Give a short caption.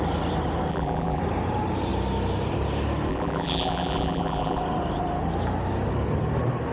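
Go-kart running at speed, heard on board: a loud, steady roar with a motor note that slowly rises and falls through the corners.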